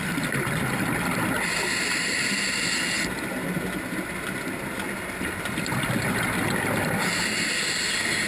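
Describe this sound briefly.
A scuba diver breathing through a regulator underwater.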